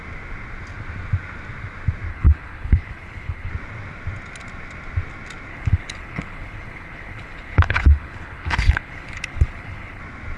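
Sharp metallic clacks and knocks of via ferrata carabiners and gloved hands against the steel safety cable as a climber moves along it, a couple of strikes early and a quick cluster near the end, over a steady hiss.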